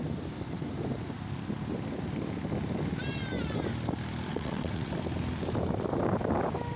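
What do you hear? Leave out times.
Motorcycle engine running steadily under way, with road noise.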